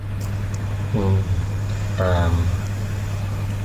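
A voice speaking two short phrases over a steady low hum.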